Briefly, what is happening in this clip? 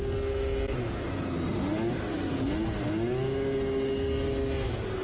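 Snowmobile engine running hard down a trail: the revs climb and hold high, ease off and pick up again several times.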